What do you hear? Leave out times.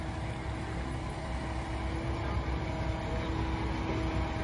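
Diesel engine of a Peterbilt semi tractor idling steadily, a continuous low rumble heard from beside the cab.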